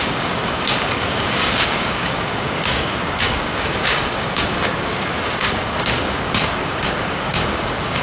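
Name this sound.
clicks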